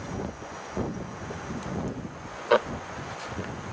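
Wind buffeting the microphone, a steady rushing rumble, with one short sharp sound about three-quarters of the way through.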